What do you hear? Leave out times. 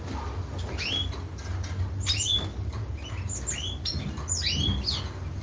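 Black-headed siskins calling.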